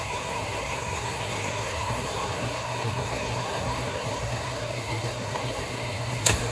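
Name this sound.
washing machine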